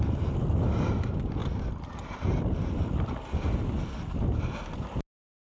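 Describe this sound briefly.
Wind buffeting the microphone of a bike-mounted camera, over a low rumble from riding a dirt trail.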